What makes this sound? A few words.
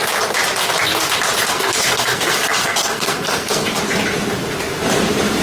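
clapping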